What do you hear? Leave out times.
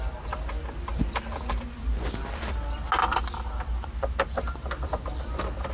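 Small scattered clicks and knocks from hands working at a car dashboard stereo and its trim.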